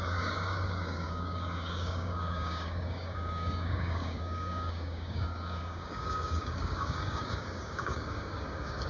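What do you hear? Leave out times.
Heavy earthmoving machines running with a steady low engine drone.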